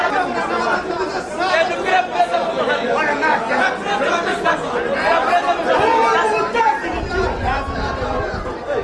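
Football crowd chatter: many voices talking and calling out at once, none standing out.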